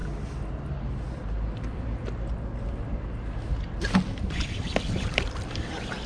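Steady wind rumble on the microphone and water lapping against an inflatable float tube on choppy water. From about three and a half seconds in come several sharp knocks and clicks from rod and reel handling as a fish is struck and the rod bends.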